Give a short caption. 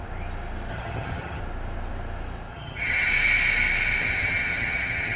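Echizen Railway train wheels on the rails.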